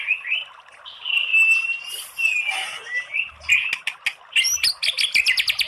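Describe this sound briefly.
White-rumped shama singing a long run of loud, varied phrases: whistles, sharp calls and rapid crackling 'kretekan' notes.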